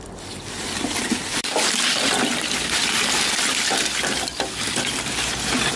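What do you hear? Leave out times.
Lump charcoal poured from a woven sack into a metal mangal grill.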